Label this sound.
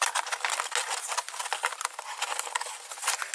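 duct tape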